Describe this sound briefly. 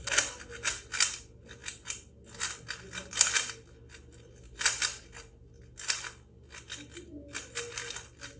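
A 3x3 speed cube being turned fast: rapid plastic clicking and clacking in bursts with short pauses between them.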